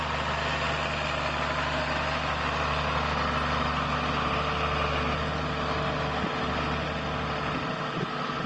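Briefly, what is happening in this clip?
A 1994 John Deere 7700 tractor's six-cylinder diesel engine idling steadily.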